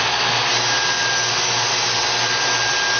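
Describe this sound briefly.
Work Sharp Ken Onion Edition electric belt sharpener running with a steady high whine, a knife edge being ground against its moving abrasive belt with a continuous hiss.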